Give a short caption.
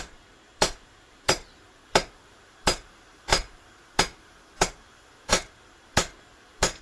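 Blacksmith's hand hammer striking a red-hot steel bar on an anvil while forging a tent peg.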